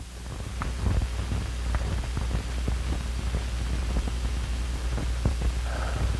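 Background noise of an old optical film soundtrack: a steady low hum with scattered crackles and pops. It opens with a sharp pop as the level drops.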